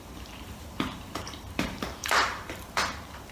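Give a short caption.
Mouth smacks from chewing a crêpe close to the microphone.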